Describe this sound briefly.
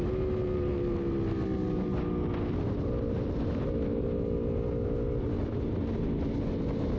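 Sport motorcycle engine heard from the rider's seat while riding, its pitch rising and falling several times as the throttle opens and eases off, over a steady rush of wind on the microphone.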